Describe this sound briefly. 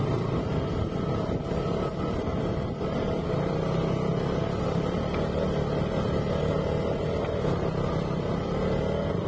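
Motorcycle engine running steadily under way, with road noise from riding over a rough gravel track.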